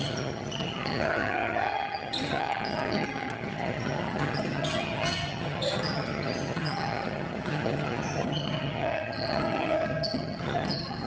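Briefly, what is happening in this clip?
Basketball game in a gymnasium: the ball bouncing, sneakers squeaking on the hardwood floor, and players and spectators calling out, all echoing in the hall.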